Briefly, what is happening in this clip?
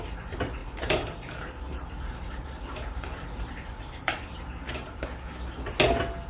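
Wire whisk working thick mashed potato in a plastic bowl: soft, wet squelching and scraping, with a few sharper clicks of the whisk against the bowl.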